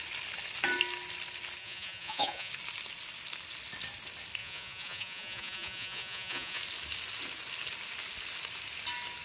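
Chopped onions and dried red chillies sizzling steadily in hot oil in a metal pot as they are stirred with a metal spoon. A few light clinks and scrapes of the spoon against the pot, about a second in, near two and a half seconds, and near the end.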